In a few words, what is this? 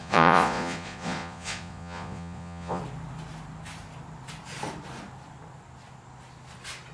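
wooden boards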